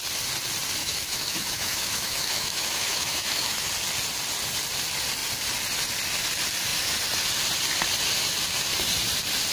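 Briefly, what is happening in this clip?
Rib-eye steaks sizzling on a hot barbecue griddle plate.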